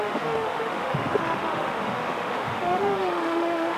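Steady rush of river water around a drift boat, with a faint voice in the background near the end.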